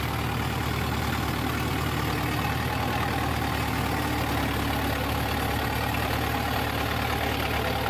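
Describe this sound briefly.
Two four-cylinder diesel tractor engines running together as a tandem-coupled tractor drives, a steady engine sound that grows gradually louder.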